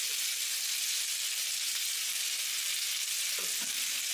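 Frikadellen (beef meat patties) sizzling in butter and oil in a frying pan: a steady hiss.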